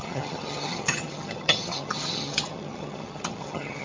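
A few soft, scattered clicks and clinks of a metal fork against a dinner plate while eating.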